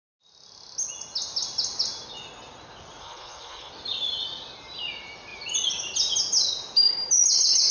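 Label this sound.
bird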